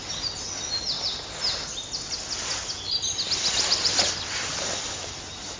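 Several songbirds singing: quick series of high, repeated notes and short trills over a faint steady background hiss.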